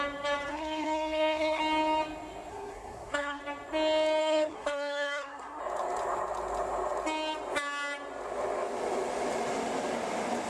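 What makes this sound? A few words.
train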